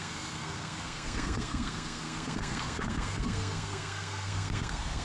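Handling noise: three short clusters of knocks and rubs over a steady low hum.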